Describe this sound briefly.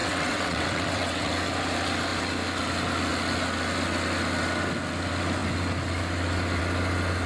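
Big farm tractor diesel engines running steadily under tillage load.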